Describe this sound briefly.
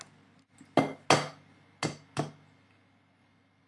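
A raw egg being knocked against the rim of a glass mixing bowl to crack it: two pairs of sharp taps.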